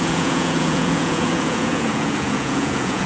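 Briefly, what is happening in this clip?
Tractor engines running steadily while working a flooded rice paddy.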